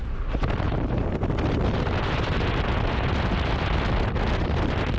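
Loud rush of wind and tyre noise heard through an open car window while driving fast on an unsealed dirt track, with a constant clatter of small ticks from the rough, muddy surface under the wheels.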